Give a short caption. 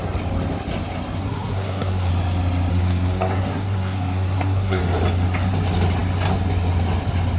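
SANY SY215C excavator's diesel engine running steadily as it digs and swings, a constant low drone with a few short knocks and clanks scattered through.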